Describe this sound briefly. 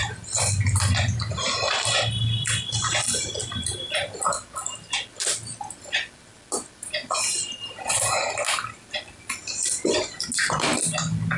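Chewing and wet mouth sounds of a person eating fried rice, noodles and chilli chicken by hand: irregular smacks and clicks.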